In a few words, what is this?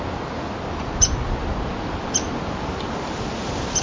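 woodpecker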